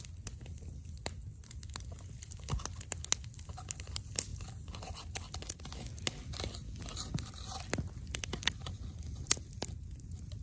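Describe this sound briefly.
Wood campfire crackling and popping, with sharp irregular snaps over a low rumble.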